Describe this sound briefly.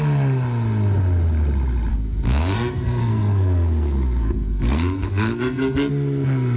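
Audi A4 B7 2.0 turbocharged four-cylinder petrol engine revved over and over at standstill through a custom 63 mm stainless-steel exhaust with two tuned mufflers, set to its loudest mode. Each rev rises and falls in pitch.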